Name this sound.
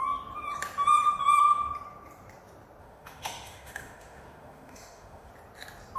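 monkey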